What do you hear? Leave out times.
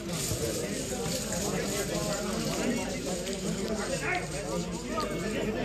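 Players' voices calling out on the pitch during a small-sided football game, over steady background noise.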